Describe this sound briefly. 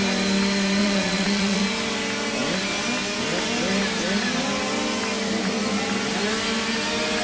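Several two-stroke chainsaws running together.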